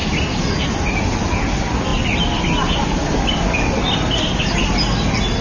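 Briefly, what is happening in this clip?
Birds chirping and twittering in short scattered calls over a steady low background rumble.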